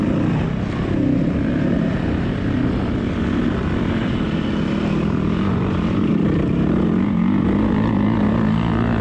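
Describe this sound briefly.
Enduro motorbike engine, heard from on board, running at varying throttle as the bike is ridden slowly over a dirt motocross track. Its pitch rises and falls.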